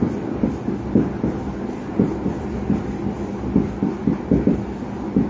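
Marker pen writing on a whiteboard: faint, irregular short strokes as a line of words is written.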